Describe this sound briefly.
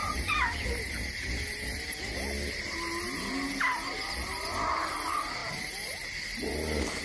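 A lone lion cub calling for its pride.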